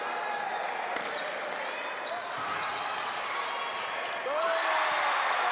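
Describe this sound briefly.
Live basketball game sound from the court: the ball bouncing and players' shoes squeaking in short chirps on the hardwood, with voices carrying through the arena.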